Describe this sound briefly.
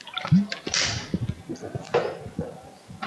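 A man drinking from a water bottle: faint gulps and swallows with small clicks.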